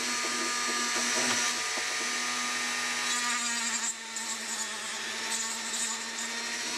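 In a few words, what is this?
rotary tool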